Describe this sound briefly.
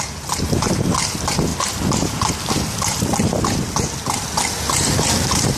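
Shod hooves of a carriage horse clip-clopping at a steady walking pace on the road, over a low rumble from the moving carriage.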